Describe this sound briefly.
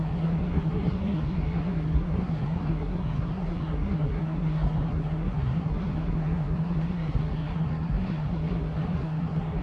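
Chemical plant machinery heard from outside the site: a steady industrial drone, a strong low hum over a constant rushing noise, unchanging throughout.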